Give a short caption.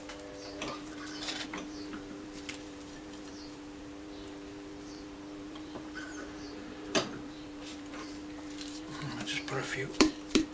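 Steady hum from an electric potter's wheel. Over it come occasional knocks and scuffs as hands press dents into a wet clay vase.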